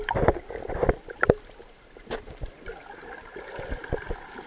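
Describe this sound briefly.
Sea water sloshing and gurgling around a camera held at the surface by a swimming snorkeler, with sharp splashes and knocks now and then and a steady faint hum underneath.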